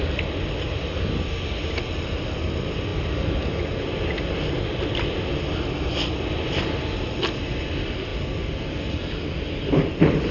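Steady wind rush on a GoPro's microphone, with faint scattered clicks and a couple of louder thumps about ten seconds in.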